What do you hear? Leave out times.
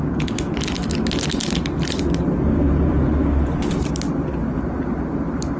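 Crunching of crisp fried chicken from a convenience-store bento as it is eaten.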